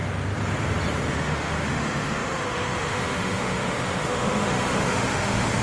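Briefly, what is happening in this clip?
Road traffic.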